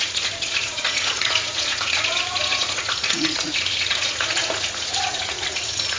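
Chicken wings deep-frying in a wok of hot oil: a steady, crackling sizzle.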